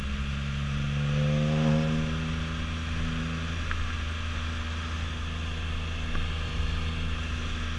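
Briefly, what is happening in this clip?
Can-Am Spyder F3-S three-wheeler's Rotax 1330 inline-three engine running under way, over steady wind and road rumble.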